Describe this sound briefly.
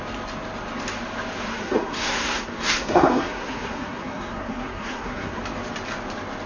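A blade scraper drawn across the glass of an LCD panel, rubbing off leftover glue in faint strokes.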